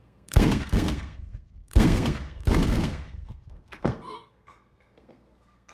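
Four gunshots in quick succession, two close together and then two more about a second later, each with a ringing tail. A fainter knock follows about three and a half seconds in.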